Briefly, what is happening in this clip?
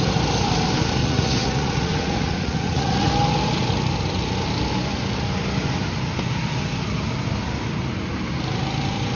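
Go-kart engines running as several karts lap the track, a steady small-engine drone whose pitch rises and falls as karts accelerate past and pull away.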